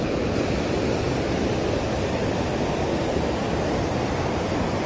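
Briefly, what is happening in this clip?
Floodwater rushing over a concrete dam spillway into churning whitewater: a steady, even roar of falling water.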